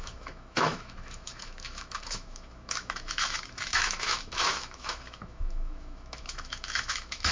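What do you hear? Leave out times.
Trading card packs (2016 Panini Contenders Draft Picks) being torn open by hand, their wrappers crinkling in a string of short rustling bursts.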